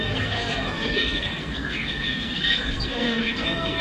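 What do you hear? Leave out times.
Small birds chirping and twittering, many short calls overlapping throughout, over a low background rumble.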